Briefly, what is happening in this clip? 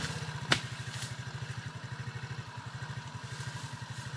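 Small single-cylinder motorcycle engine running steadily at a low idle.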